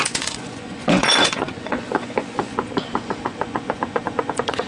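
A pointed tool scraping and prying a glued-in infrared lens out of its small metal housing, with a sharp crack and clatter as it breaks free. Then a long run of small clinks that come faster and faster, like a small hard piece spinning down to rest on the bench.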